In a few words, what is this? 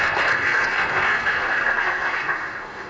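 applause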